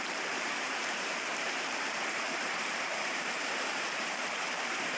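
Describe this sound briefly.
Rocky mountain stream rushing over and between stones, a steady, even rush of water.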